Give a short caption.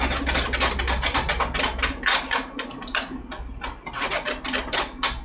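Wooden chopsticks scraping and stirring against a fine wire-mesh sieve, pushing beaten egg through it so the chalazae stay on the mesh.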